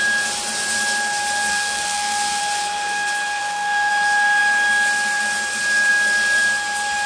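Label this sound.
vacuum cleaner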